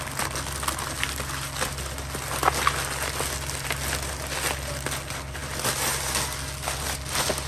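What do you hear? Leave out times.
Plastic mailer bag and bubble wrap crinkling and crackling as hands handle and unwrap them, in irregular bursts of rustle.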